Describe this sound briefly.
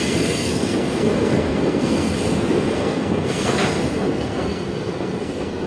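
Freight train of tank cars and boxcars rolling past at close range: a steady rumble of steel wheels on rail.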